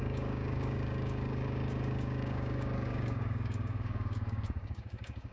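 Motorbike engine running steadily, then slowing to an even, pulsing idle about four and a half seconds in.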